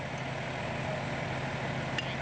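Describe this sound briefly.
Fire engine's diesel engine idling steadily, a constant low hum.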